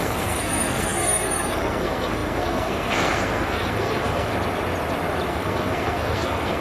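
Steady background noise, an even low rumble and hiss with no distinct events, and one faint short click about three seconds in.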